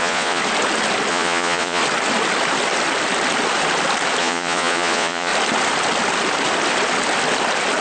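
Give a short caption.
Steady running water of a flowing stream.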